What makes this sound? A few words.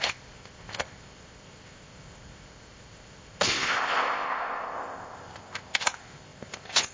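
rifle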